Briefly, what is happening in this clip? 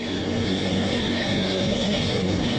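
Military jet engines running, a steady loud rush with a high whine.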